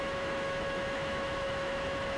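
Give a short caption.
Electric ducted-fan motor of a foam RC F-15 jet, heard through a camera on the airframe, whining at a steady pitch, with a hiss of airflow underneath.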